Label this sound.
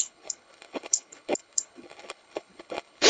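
computer mouse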